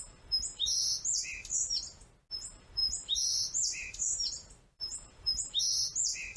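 Looped birdsong ambience: the same short phrase of high chirps and whistles repeats about every two and a half seconds.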